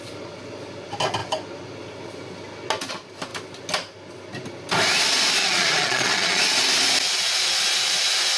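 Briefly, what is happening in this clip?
Decen food processor blending roasted courgette pesto with mixed seeds.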